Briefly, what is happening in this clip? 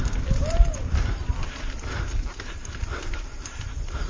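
Mountain bike rolling down a dirt singletrack: a steady low rumble of tyres and wind on the camera, with scattered light rattles.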